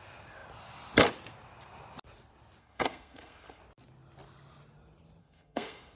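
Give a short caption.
A plastic drip coffee maker being smashed: about nine sharp cracking blows at uneven intervals.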